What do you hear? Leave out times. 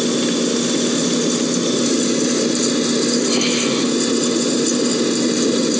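Gas package furnace unit running: a steady motor hum with a constant rush of air.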